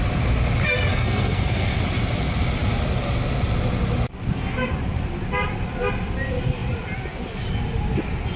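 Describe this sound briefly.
Buses idling and moving with a steady engine rumble, broken by a few short horn toots.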